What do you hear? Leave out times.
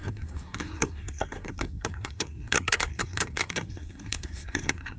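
Irregular light clicks and taps as a flexible window deflector is pressed and worked into a truck door's window channel by hand.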